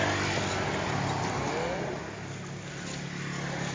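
A motor vehicle's engine running with a steady hum, loudest at the start and easing off a little after about two seconds.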